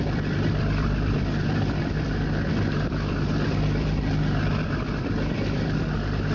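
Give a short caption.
A ferry's engines droning steadily under a rush of wind and water noise.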